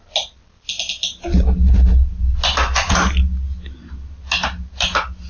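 Scattered clicks of a computer mouse, single and in quick pairs, with a faint low hum coming in about a second in.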